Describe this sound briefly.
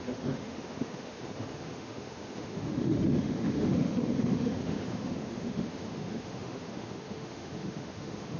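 Heavy rain falling steadily through a thunderstorm, with three rolls of thunder.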